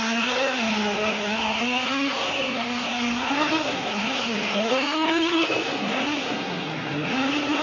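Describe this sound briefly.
Kyosho FW05R nitro RC car's small glow engine running hard, its revs rising and falling over and over as the throttle is worked through drifts.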